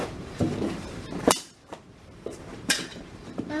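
Knee-hockey play: two sharp clacks, a mini hockey stick striking the small plastic ball or the ball hitting the net frame, about one and a half seconds in and again about three seconds in, with softer knocks between.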